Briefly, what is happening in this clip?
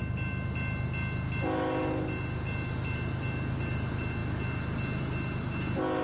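CN diesel locomotive horn blowing for a grade crossing.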